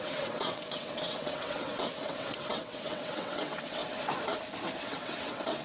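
Metal ladle scraping and clanking against a steel wok while stir-frying noodles and greens, with a steady sizzle. There is a sharp clank about once a second over a steady hum.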